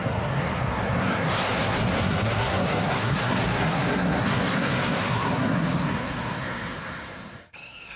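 Sea surf breaking against a rock breakwater: a loud, steady wash of waves that swells and then fades. It cuts off abruptly near the end, leaving a short, wavering high-pitched sound.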